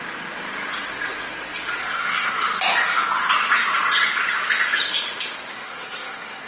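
Cat urinating into a toilet bowl from the rim: a splashing trickle into the bowl water for about four seconds, fading out near the end. A sharp click cuts in about two and a half seconds in.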